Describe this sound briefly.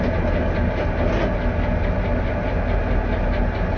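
Foley Belsaw circular sawmill with a 52-inch blade, belt-driven by a Ford 4000 diesel tractor running steadily under load.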